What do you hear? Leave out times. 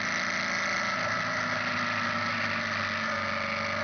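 BMW R nineT's 1170 cc boxer-twin engine running at a steady cruise, its note drifting gently up and down, over a steady rush of wind and road noise, inside a road tunnel.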